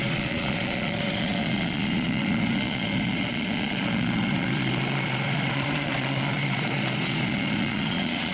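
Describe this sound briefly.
Vermeer S600 mini skid steer's engine running steadily as the machine is driven and turned, with small dips in pitch as it works.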